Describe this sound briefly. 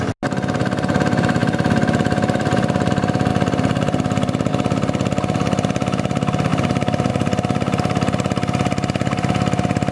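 Single-cylinder diesel engine of a two-wheel hand tractor running steadily under load as it drags a mud-levelling sled through a flooded rice paddy on iron cage wheels.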